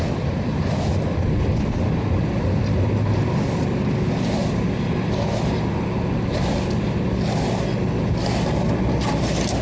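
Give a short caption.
A steady low rumble throughout.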